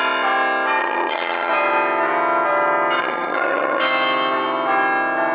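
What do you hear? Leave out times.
Bells ringing a run of overlapping struck notes, each note ringing on under the next.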